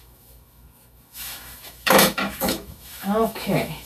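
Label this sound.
tool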